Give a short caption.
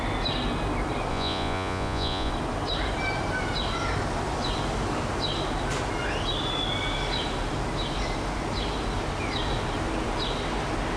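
Outdoor ambience over a steady low background hum: a bird chirping over and over in short high notes.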